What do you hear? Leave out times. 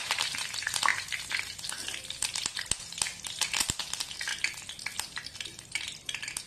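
Curry leaves frying in hot oil in a steel kadhai, held in a wire-mesh frying strainer: loud sizzling with dense crackling that dies down gradually as the moisture cooks out of the leaves. A spoon stirs them against the mesh with light clicks.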